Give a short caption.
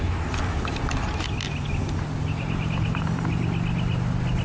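A steady low engine hum, its pitch shifting a couple of times, with a few faint clicks.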